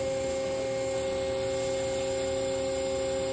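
Hydraulic test bench running steadily under pressure, driving a Hyundai 380LC excavator swing motor. It makes an even, unchanging hum with a steady high whine over it.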